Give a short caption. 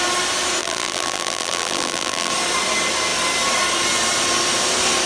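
Shop dust extractors running with a steady whine, with power-tool and wood-handling noise mixed in.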